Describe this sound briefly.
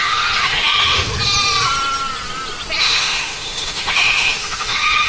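A mixed flock of goats and sheep bleating continually, many quavering calls overlapping one another with hardly a gap.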